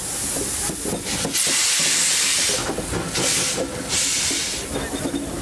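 Steam hissing loudly from the open cylinder drain cocks of class 52 steam locomotive 52 8134-0 as it moves off slowly. The hiss swells and drops away several times, over a low rumble from the engine.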